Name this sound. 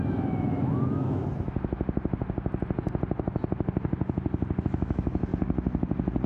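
helicopter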